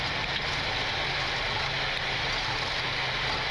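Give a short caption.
Steady roar inside a Boeing 737 cockpit during the landing roll-out, with the thrust reversers deployed: engine noise and airflow over a low rumble from the wheels on the runway.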